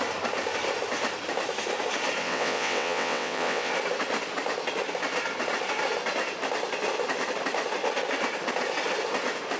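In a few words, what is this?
train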